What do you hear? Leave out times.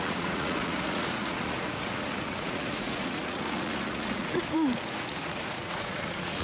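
Steady street noise of car traffic.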